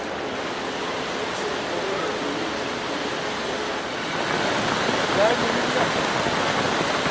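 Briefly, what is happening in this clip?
Heavy rain pouring onto flooded streets, a dense steady hiss.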